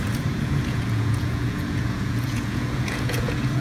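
Steady low background hum of a fast-food dining room, with a few faint clicks and rustles from eating at a table strewn with paper wrappers.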